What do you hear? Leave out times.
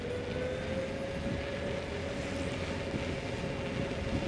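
Engine of the vehicle carrying the camera, cruising at a steady hum, with wind rumbling on the microphone. The engine's pitch rises a little early on, holds.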